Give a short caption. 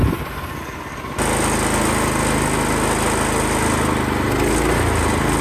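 Woodland Mills HM126 portable bandsaw mill's Kohler engine running while the blade is fed through a live oak cant, its note shifting as the cut loads it.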